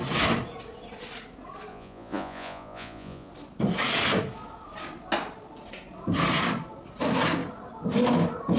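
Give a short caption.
Hand-held finishing tool worked against a gypsum false-ceiling edge in about a dozen short strokes at uneven intervals, the surface being smoothed for finishing.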